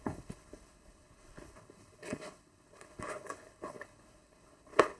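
Kittens' paws scrabbling and batting on a cardboard box, with scratchy rustles and a few sharp knocks. The loudest knock comes near the end.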